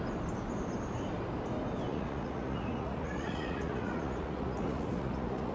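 Outdoor ambience: a steady background hiss with a few faint bird chirps over it.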